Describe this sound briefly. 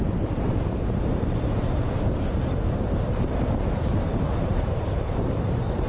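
Steady wind buffeting a GoPro camera's microphone on the roof of a moving car, over the rumble of the car's tyres on the road.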